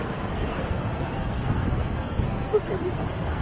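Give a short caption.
Beach ambience: a steady rumble of wind on the microphone, with faint scattered voices of people in the distance.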